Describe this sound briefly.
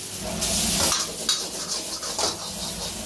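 Egg noodles being stir-fried in a wok: a sizzling hiss that swells and fades, with a metal ladle scraping and knocking against the pan. A low rumble comes and goes underneath.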